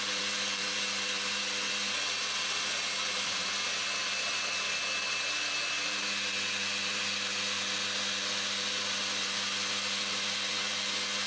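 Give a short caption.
EMCO E-25-TCM CNC lathe's driven live tool, a small end mill, spinning and cutting the chucked part in C-axis milling, a steady high whirr of machine noise.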